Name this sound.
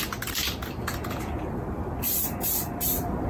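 spray can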